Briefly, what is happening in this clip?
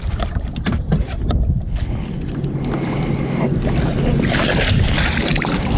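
Wind buffeting the microphone and water lapping at a small fishing boat, with scattered clicks and knocks of rod, reel and net handling.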